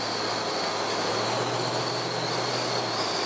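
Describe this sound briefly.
Inside the cabin of a 1970 Pontiac GTO cruising: a steady low V8 engine hum with road and tyre noise, and a thin steady high-pitched whine above it.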